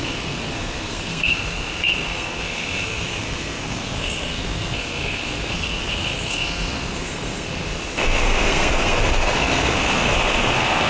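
Forest ambience: a steady hiss with a few short, faint songbird chirps and scattered small calls. A little past two-thirds through, it switches abruptly to a louder hiss with a few low bumps.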